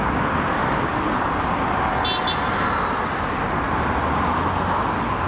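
Road traffic noise: a steady rush of passing vehicles, with a short high double beep about two seconds in and another high beep starting near the end.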